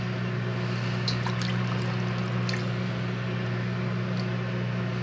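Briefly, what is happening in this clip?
Hands sorting through halved ripe apricots in a metal pan: a few soft, wet handling sounds and faint clicks over a steady low hum.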